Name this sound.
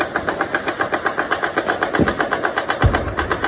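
bangs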